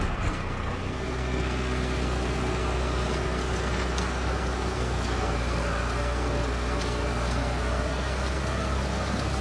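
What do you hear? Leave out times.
Ford farm tractor's engine running steadily under load as it tows a forage chopper and wagon, its sound changing slightly at a few points.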